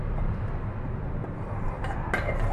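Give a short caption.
Metal spoon scraping cooked tomato masala out of a metal kadhai into a steel grinder jar.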